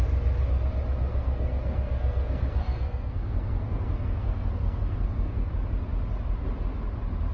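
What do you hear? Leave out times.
NOHAB MY-class diesel locomotive with an EMD two-stroke V16 engine running as it passes close while shunting.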